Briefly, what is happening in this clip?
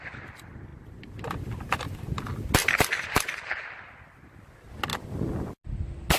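Ruger 10/22 semi-automatic .22 LR rifle in an AR-15-style chassis being fired in quick strings of sharp shots.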